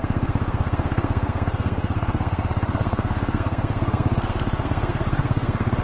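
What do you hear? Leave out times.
Royal Enfield Bullet 500 EFI's single-cylinder engine running steadily under way, a low exhaust beat heard from the saddle.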